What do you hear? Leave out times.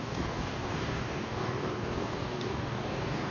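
Steady road traffic noise: vehicle engines and tyres on the road.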